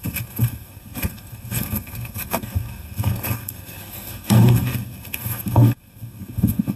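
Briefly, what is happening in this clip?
Knife and side cutters working at the metal connecting strips of a cordless-tool NiMH battery pack to free its cells: irregular scrapes, metallic clicks and snips, with cells knocking together.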